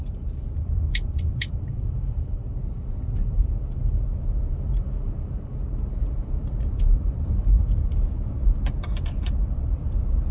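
Low, steady drone of a car's engine and tyres on the road, heard inside the cabin while driving. A few short sharp clicks stand out: two about a second in, one later, and a quick cluster near the end.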